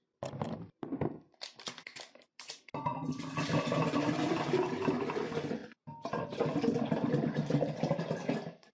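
A few short cracks and clicks from handling plastic 1.5-litre drink bottles. Then vitaminwater pours from two upturned bottles at once into a tall glass, stops briefly about five and a half seconds in, and pours again until near the end.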